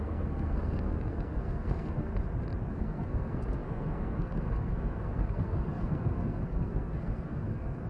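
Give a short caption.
Car driving, heard from inside the cabin: steady road and engine noise.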